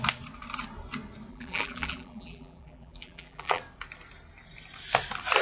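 Makeup brushes and other small items being picked up and put down on a table while the right brush is searched for: scattered light clicks and clatters, with a brief rustle near the end.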